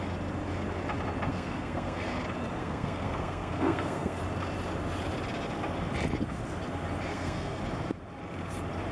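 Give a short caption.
Steady low drone of the passing container ship's and tugs' engines, with wind on the microphone.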